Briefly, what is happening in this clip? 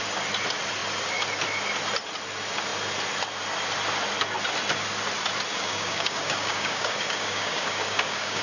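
Automatic micro-motor assembly machine running: a steady low hum from its vibratory bowl feeder under a constant hiss, with pneumatic cylinders and grippers clicking and knocking now and then.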